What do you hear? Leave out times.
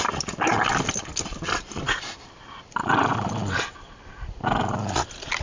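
Dogs growling on and off, mixed with scattered knocks and rustles.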